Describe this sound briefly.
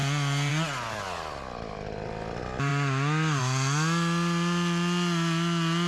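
Stihl two-stroke chainsaw cutting through poplar limbs, held at full throttle for long stretches and dropping off toward idle and revving back up several times between cuts.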